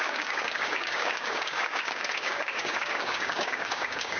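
Audience applauding, a dense, even clatter of many hands clapping.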